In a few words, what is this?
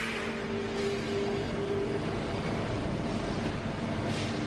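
machinery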